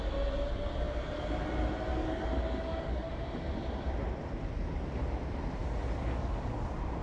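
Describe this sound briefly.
Street traffic on a city street: vehicles passing steadily.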